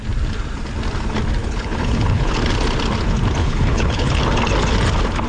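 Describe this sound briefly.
Mountain bike riding downhill.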